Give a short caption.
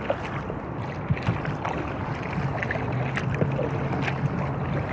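Inflatable kayak being paddled: irregular splashes and knocks of the paddle and hull over a steady rush of water.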